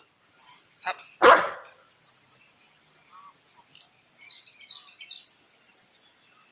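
Alaskan Malamute barking three short times close by; the third bark is the loudest.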